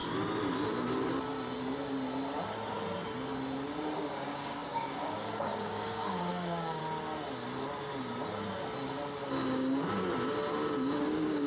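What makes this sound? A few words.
vacuum cleaner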